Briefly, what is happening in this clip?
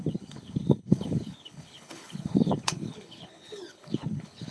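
Small birds chirping throughout, many short high chirps, over louder rustling and knocks.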